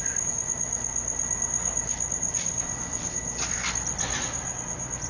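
Crickets chirping: a steady, high, rapidly pulsing trill that starts just after a moment of silence, with a couple of faint clicks about three and a half seconds in.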